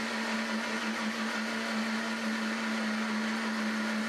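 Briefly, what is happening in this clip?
Britânia 600 W blender running steadily on its lowest speed (speed 1), blending sliced banana with milk. The motor holds one even hum under a steady whir of the blades and the liquid.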